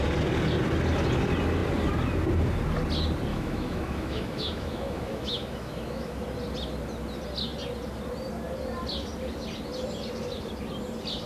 Chemin des Sablons, La Rochelle, France - long 30 neighborhood sound sequence
long neighborhood sound sequence at 10 a.m.
Calm of covid19
ORTF DPA4022 + Rycotte + Mix 2000 AETA = Edirol R4Pro
Nouvelle-Aquitaine, France métropolitaine, France, April 2020